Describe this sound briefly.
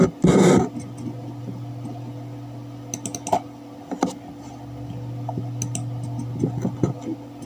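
Scattered clicks of a computer mouse and keyboard.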